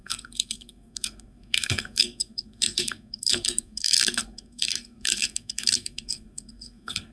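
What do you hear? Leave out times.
A needle scratching and picking at a thin disc of hard sugar honeycomb (dalgona) candy to carve out a pressed-in shape: irregular runs of small dry scratches and clicks.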